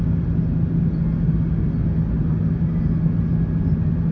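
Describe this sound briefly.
Airbus A380 cabin noise in flight: the steady drone of the jet engines and airflow heard from a seat by the window, a constant low hum over a deep rumble.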